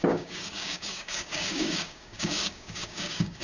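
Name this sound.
rag wiping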